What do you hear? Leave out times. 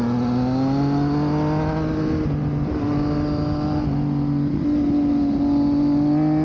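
Sport motorcycle engine under way.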